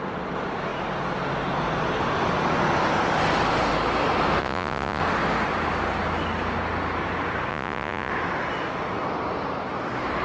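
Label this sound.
jet engine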